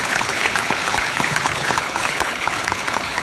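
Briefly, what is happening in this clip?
An audience of schoolchildren applauding: many hands clapping at once, a dense, steady patter of overlapping claps.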